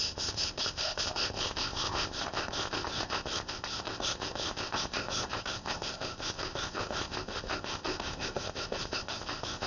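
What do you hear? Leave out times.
Bow drill in use: a poplar spindle sawed back and forth by a bow grinds in a willow hearth board, a fast continuous wooden rubbing with a steady high squeak running through it. The hearth is smoking, the friction charring the wood toward an ember.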